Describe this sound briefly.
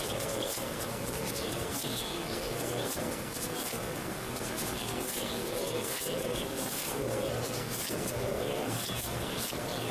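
Fine-tip Pigma Micron ink pen working on watercolor paper: faint scratching with an irregular light tick each time the tip touches down to dot and stroke in details. Faint bird chirps sound in the background.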